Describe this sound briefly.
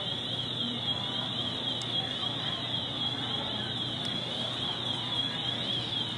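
A steady low hum with background noise, typical of an airliner cabin while taxiing.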